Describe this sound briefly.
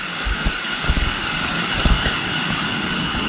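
Ocean surf breaking against rocks and pouring through a rocky gap into a tidal swimming hole, a steady rushing wash of water. Wind buffets the microphone in a few short low thumps.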